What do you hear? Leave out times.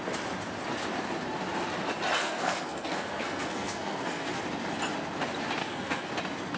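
Open-top hopper cars of a freight train rolling steadily past, a continuous rumble of steel wheels with a rapid clatter of clicks as they run over the rail joints.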